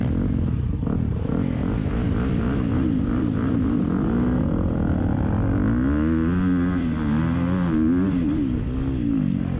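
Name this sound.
motorcycle engine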